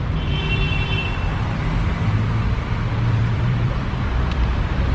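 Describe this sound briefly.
City street traffic: a steady rumble of engines and tyres.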